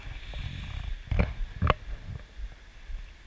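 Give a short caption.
Footsteps and knocks on dry driftwood logs as people climb over them: a handful of irregular sharp taps.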